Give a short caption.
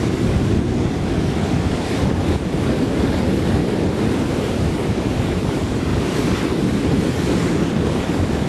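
Ocean surf breaking and washing up the shore, with wind buffeting the microphone.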